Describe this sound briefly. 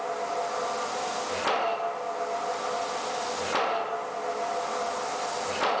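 Impact pile hammer driving an open-end steel pipe pile: nine heavy blows, each leaving the steel pipe ringing with a metallic tone, over a steady hiss.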